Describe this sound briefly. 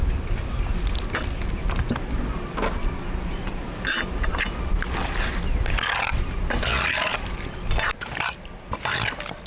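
Raw pork spare ribs being stirred and tossed with a spatula in a pan of thick, wet sauce: wet squelching and scraping strokes in an irregular run.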